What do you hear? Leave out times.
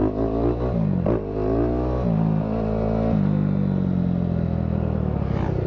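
Yamaha sport quad's engine running under throttle while riding, its pitch rising and falling as the throttle opens and closes.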